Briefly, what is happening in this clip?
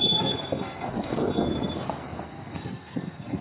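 Peterbilt 348 CNG garbage truck pulling up.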